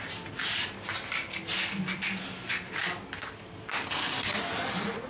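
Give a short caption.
Matchbox and incense sticks being handled: a string of small rattles, scrapes and clicks.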